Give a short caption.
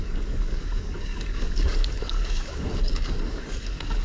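Wind rumbling on the microphone over water lapping and splashing against a kayak hull on choppy open water, with scattered small splashes.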